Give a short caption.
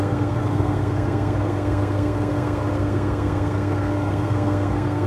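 Wood lathe running at a steady speed, a constant motor hum with the oak handle spinning.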